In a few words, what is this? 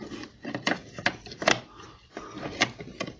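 plastic parts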